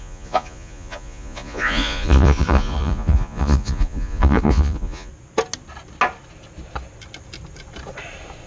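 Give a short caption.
Wrench work on the alternator's long mounting bolts: scattered metallic clicks and ticks.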